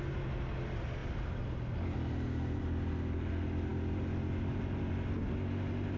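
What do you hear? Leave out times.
Honda Super Cub C125's air-cooled single-cylinder engine running under way, over wind and road noise.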